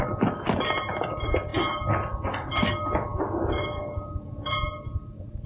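A bell rung repeatedly, its strikes coming roughly once a second amid metallic clanking, with the ringing tones hanging on between strokes and dying away near the end.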